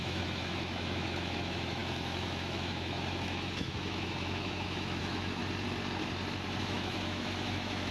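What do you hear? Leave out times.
Mahindra Arjun 605 DI tractor's diesel engine running steadily under load, driving a rear-mounted rotary banana mulcher that shreds banana plants and churns the soil.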